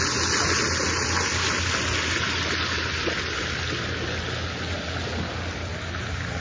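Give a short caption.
Stone courtyard fountain splashing.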